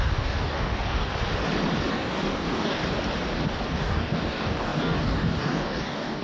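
Sea water washing and surging over a shallow, kelp-covered rocky reef, with wind buffeting the microphone.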